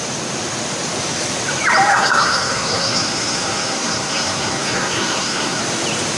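Steady faint background hiss, broken about two seconds in by a second-long burst of chattering chirps and clicks, with a few faint high chirps later.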